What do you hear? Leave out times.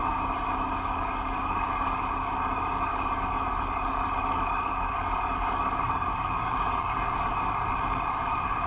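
Motorcycle engine running at a steady cruise on the road, with steady wind rush over it.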